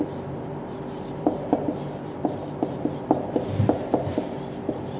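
Marker pen writing on a whiteboard: a run of short squeaks and taps as letters are stroked out, starting about one and a half seconds in, over a steady low hum.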